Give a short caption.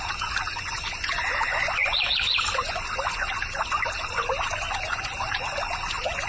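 A small stream trickling and babbling, with a steady high tone underneath.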